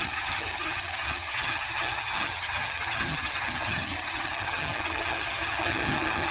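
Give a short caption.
Sonalika DI-50 RX tractor's diesel engine running with a rough, low chugging while the tractor pulls through mud and water.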